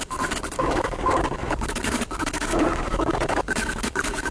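Bambu Lab A1 3D printer's toolhead and bed moving in quick stop-start strokes during motor noise cancellation calibration. The stepper motors are quiet, so mostly the bearings running on the linear rails are heard, as an irregular scratchy patter.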